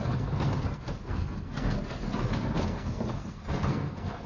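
Rear bin lift of a 2018 Dennis Eagle Elite 6 refuse lorry raising a brown wheelie bin of garden waste and tipping it into the hopper. Repeated knocks and rattles sound over the steady low running of the lorry's engine and hydraulics.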